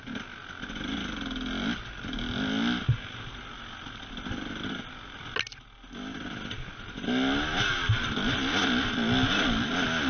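Husaberg TE300 two-stroke enduro engine revving up and down with the throttle on a trail ride. A single sharp crack about halfway through is the loudest sound, followed by a brief lull before the engine picks up again and runs harder. There are a couple of lighter knocks as well.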